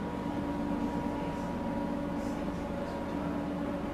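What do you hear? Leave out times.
Steady mechanical drone of the Indian Pacific train beside the platform, one strong low hum held evenly with fainter higher tones above it and a few faint clicks.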